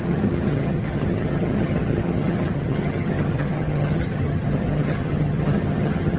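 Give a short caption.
Scania K280UB bus under way, heard from inside: its 9.3-litre five-cylinder DC9 diesel drones steadily over a heavy road rumble, the engine note shifting a few times, with light rattles from the body.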